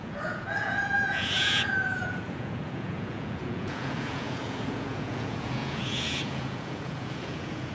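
A rooster crows once, a drawn-out call starting about half a second in, followed by two brief hissing sounds and a faint low steady hum.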